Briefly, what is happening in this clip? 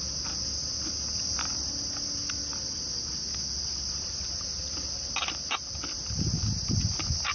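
Steady high-pitched chorus of crickets.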